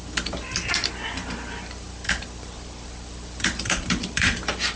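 Keystrokes on a computer keyboard: a handful of separate, unevenly spaced key presses as a password is typed in.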